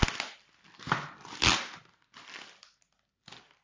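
Plastic cheese packet crinkling in short bursts as it is handled, the loudest a little under two seconds in, then a few fainter rustles.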